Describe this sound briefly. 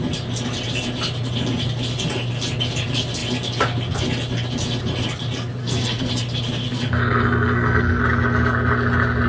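Consul Facilite top-loading washing machine running through a wash, freshly overhauled: soapy water sloshing in the tub over a steady electrical hum.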